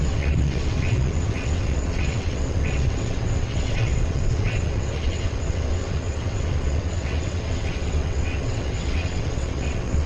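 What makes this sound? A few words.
cricket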